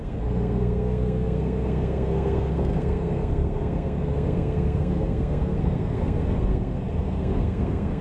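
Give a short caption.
Willys M38 jeep's four-cylinder flathead engine pulling up through the gears.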